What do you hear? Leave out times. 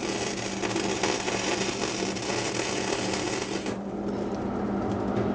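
Electric arc welding with a Hobart welder on rusty scrap steel: two runs of arc noise.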